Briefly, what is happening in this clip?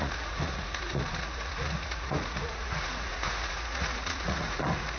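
Flour-dredged tomato slices sizzling in butter and olive oil in a skillet, with a red slotted spatula scraping and knocking against the pan as it breaks them up. The knocks come irregularly, the two loudest close together late on.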